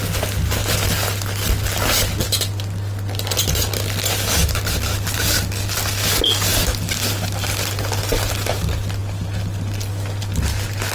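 Bubble wrap and cardboard packaging crinkling and rustling as bubble-wrapped action figures are handled and lifted out of a box, with one sharp click about two-thirds of the way through.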